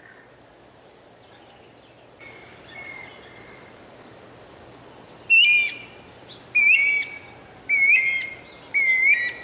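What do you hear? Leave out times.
Guira cuckoo (anu-branco) calling.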